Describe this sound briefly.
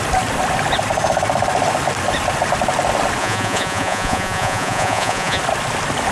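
River water running steadily through a riffle.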